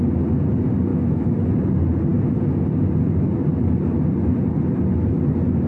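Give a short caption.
Jet airliner cabin noise in cruise, heard inside the cabin at a window seat beside the engine: a steady, loud low rumble of engine and airflow noise that never changes.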